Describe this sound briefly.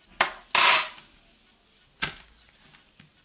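Plastic casing of a Microsoft LifeCam VX-3000 webcam clicking and snapping as a knife blade pries it apart: about six sharp clicks.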